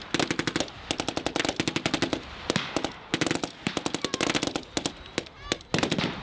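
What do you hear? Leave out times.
Blank-firing rifles and automatic weapons in a staged firefight: rapid, overlapping shots and bursts with hardly a gap between them.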